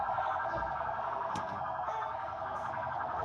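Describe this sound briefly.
Helicopter running close by: a steady high-pitched whine pulsing rapidly with the rotor beat, while its downwash whips up dense dust. Faint shouts sound underneath.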